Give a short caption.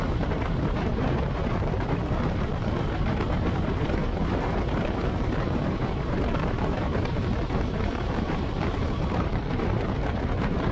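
Motorcycle on the move: engine running under a steady rush of wind on the microphone.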